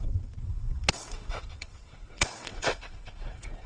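12-bore shotgun shots at an incoming bird: two loud sharp cracks about a second and a half apart, with fainter sharp cracks near the start and just after the second shot.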